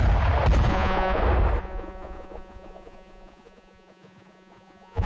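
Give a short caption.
Artillery fire: four heavy booms in two pairs, each a sudden blast that rolls away in a long fading rumble.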